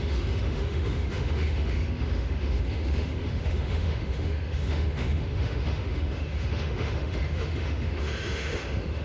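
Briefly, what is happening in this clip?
Freight train wagons rolling past close by.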